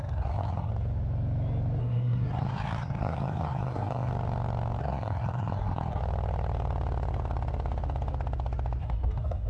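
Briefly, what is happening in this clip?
Harley-Davidson Road Glide's V-twin engine running at road speed. The engine note falls and climbs again a few times as the bike slows and picks up speed.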